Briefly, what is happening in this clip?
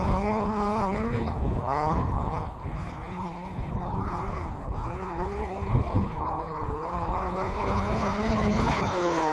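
Redcat Rampage XB 1/5-scale RC buggy's two-stroke gas engine, fitted with its stock pipe, revving up and falling back over and over as it is driven.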